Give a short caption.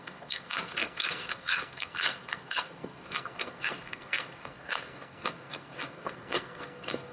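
Close-up chewing of a mouthful of spicy seafood salad with raw vegetables.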